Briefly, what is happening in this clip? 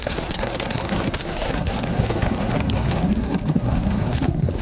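Riding noise from a moving bicycle: wind buffeting the handlebar-mounted camera's microphone, with tyre rumble on the asphalt path and crackling rattles from bumps.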